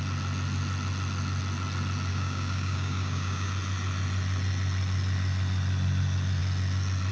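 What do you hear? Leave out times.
Milwaukee angle grinder fitted with a polishing pad running steadily while wet-polishing a scratch out of a vanity top, the pad pressed against the wet surface.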